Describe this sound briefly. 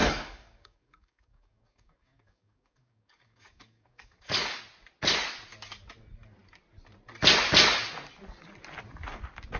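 Semi-automatic 12-gauge Beretta 1301 Comp Pro shotgun firing about two dozen shots, each a sharp report with a short echo. The shots come in quick strings of two to five, broken by pauses.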